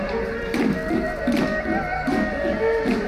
Heping Park, Hongkou District - Erhu and shǒu gǔ
Erhu and shǒu gǔ, Various performances in the park, Binaural recording, Zoom H6+ Soundman OKM II